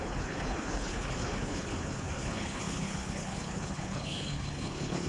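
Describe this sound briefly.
Steady city road traffic, with cars and motorbikes passing.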